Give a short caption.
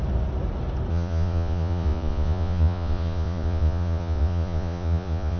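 Inside a semi-truck cab at highway speed: a steady low engine and road drone, with a few sharp rattles or clicks now and then.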